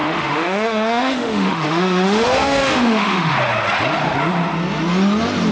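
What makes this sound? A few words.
race car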